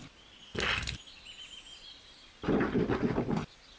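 Outdoor ambience with faint bird chirps, broken by a short noisy burst about a second in and a longer rustling patch near three seconds.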